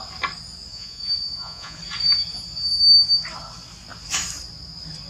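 Insects buzzing in a steady high drone that swells and fades, with scattered small clicks and knocks over it.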